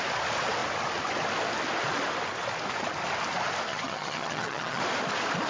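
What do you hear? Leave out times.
Sea surf on a sandy beach.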